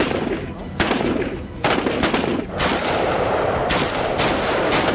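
Gunfire from rifles: a string of about seven single shots, roughly one a second, each followed by a long echoing tail.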